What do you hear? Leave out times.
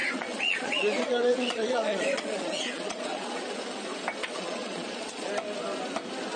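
Large curved butcher's knife slicing raw chicken on a wooden stump chopping block, with a few sharp taps of the blade on the wood, over a steady busy background noise.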